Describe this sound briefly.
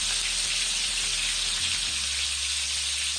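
Marinated chicken pieces frying in hot oil and butter in a frying pan: a steady sizzle.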